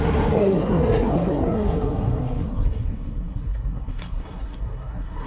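A hooked sheepshead thrashing and splashing at the water's surface, over a steady low rumble, with a couple of sharp ticks.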